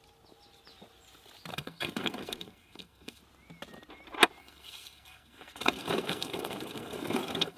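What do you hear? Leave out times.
Pepper plants rustling and picked bell peppers being handled during harvesting, in several bursts of rustling.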